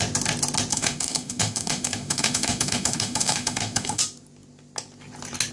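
Lock pick raking the pins of a cheap KORJO TSA luggage padlock under tension: fast, irregular clicking and scraping for about four seconds. It ends in one sharper click, followed by a few faint clicks near the end.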